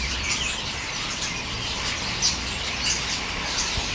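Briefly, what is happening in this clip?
A large flock of common starlings calling together, a dense, continuous twittering chatter of many short high chirps.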